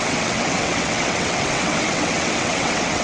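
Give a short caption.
Fast mountain stream rushing over a rocky bed in white-water rapids, a steady full sound of running water.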